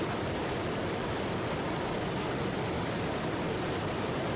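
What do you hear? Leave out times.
Muddy floodwater pouring over a low limestone waterfall and sheeting across the rock ledge: a loud, unbroken rush of water.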